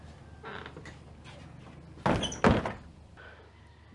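Two loud knocks or thuds in quick succession, a little over two seconds in, like a wooden door being struck or banged, with fainter knocks and rustling around them.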